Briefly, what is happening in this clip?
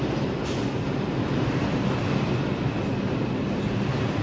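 New York City Subway train of the R142 family moving along the platform: a loud, steady rumble of steel wheels on rail.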